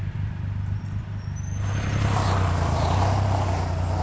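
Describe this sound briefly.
Triumph Rocket 3 R's 2.5-litre three-cylinder engine running as the motorcycle rides slowly up the drive and across the gravel.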